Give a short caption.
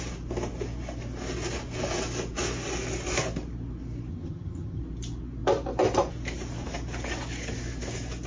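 A knife slitting the packing tape on a cardboard box.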